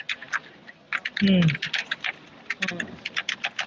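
Typing on a computer keyboard: a fast, uneven run of key clicks.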